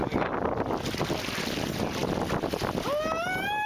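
Wind on the microphone and water splashing against the boat's hull as a hooked bluefin tuna is hauled up at the side. About three seconds in, a person gives a rising whoop, and then the sound cuts off abruptly.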